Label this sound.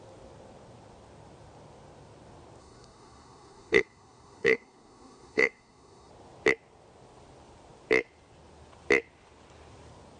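deer call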